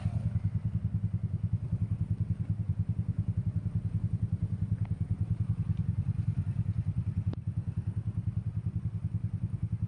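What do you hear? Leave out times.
Small underbone motorcycle engine running steadily at low speed, carrying its rider up a rough, rocky dirt track.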